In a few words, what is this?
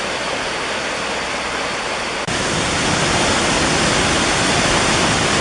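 stream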